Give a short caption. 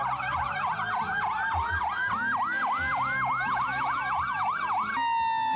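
Emergency vehicle sirens from passing police cars and a fire truck: several fast yelping sirens overlap.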